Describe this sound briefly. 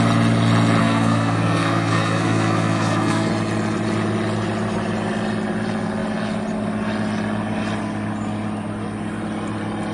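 Light single-engine propeller plane towing a banner.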